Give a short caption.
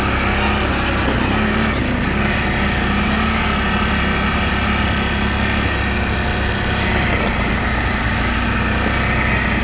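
ATV engine running steadily while riding along the trail.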